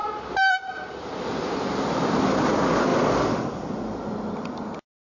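Electric locomotive's horn giving two short blasts as a greeting, followed by the locomotive passing with rail and running noise that swells and then eases. The sound cuts off suddenly near the end.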